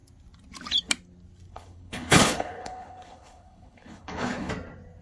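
Handling noises at a wire bird cage: a few light rustles and clicks, then a sharp knock with a faint metallic ring about two seconds in, and a longer rustle near the end.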